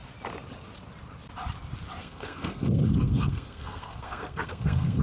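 German Shepherd puppies yapping and yelping in short, scattered calls as they play, with a louder low rumble about three seconds in.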